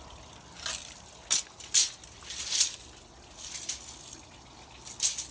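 Footsteps scuffing on dry ground, about seven short irregular steps, over a faint low steady hum.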